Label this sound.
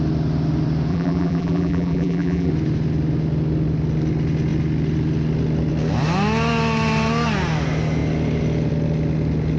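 chainsaw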